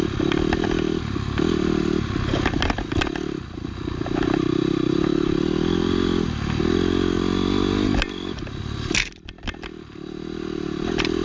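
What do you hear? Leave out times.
Dirt bike engine heard from on the bike during a trail ride, revving up and down with the throttle and over frequent small knocks.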